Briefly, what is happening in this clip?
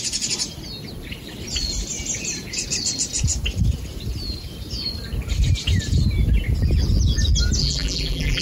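Several songbirds calling and singing in a marsh: short whistled notes that drop in pitch, repeated over and over.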